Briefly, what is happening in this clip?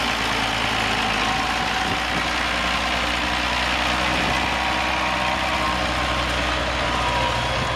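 1975 International Farmall 766's six-cylinder diesel engine running at a steady low speed while the tractor is driven slowly around.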